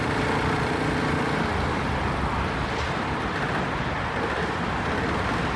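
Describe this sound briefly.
Steady road traffic noise from a multi-lane highway, many vehicles' engines and tyres running together.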